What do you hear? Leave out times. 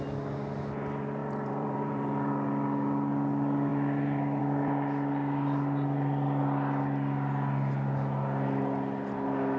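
Cessna 182P Skylane floatplane's piston engine and propeller running steadily as it flies a low landing approach past.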